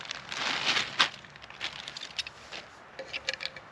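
Handling noise at a camp stove: rustling at first, then a few light metallic clicks and taps as a lid and pans of a Trangia cook set are moved about on the stove.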